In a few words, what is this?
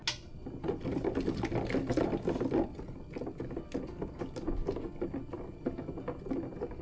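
water dispenser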